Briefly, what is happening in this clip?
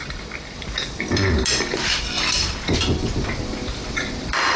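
Cutlery clinking and scraping on a plate.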